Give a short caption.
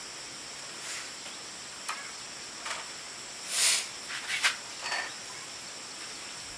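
Steady high chirring of insects.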